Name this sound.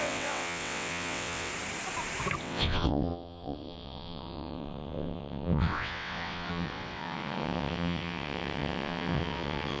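waterfall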